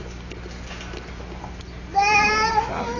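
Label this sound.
cry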